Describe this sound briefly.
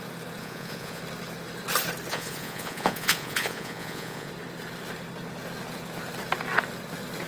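Tractor engine running steadily as a heavy log is winched on doubled chokers. Scattered sharp clinks and knocks of chain and tools against the log come through it.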